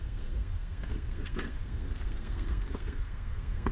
Cows on an open meadow, drinking from a mobile water supply waggon and walking on muddy ground. In the distant from the nearby street some cars passing by.
Wilwerwiltz, Weide, Kühe
Kühe auf einer offenen Weide, von einem mobilen Wasserspender trinkend und auf matschigem Grund laufend. In der Ferne von der nahen Straße die Geräusche einiger vorbeifahrender Autos.
Wilwerwiltz, prairie, vaches
Des vaches sur une prairie ouverte, buvant d’un réservoir d’eau mobile et bruits de pas sur un sol boueux. Dans le fond, on entend des voitures roulant sur la route proche.
Project - Klangraum Our - topographic field recordings, sound objects and social ambiences
3 August, 19:41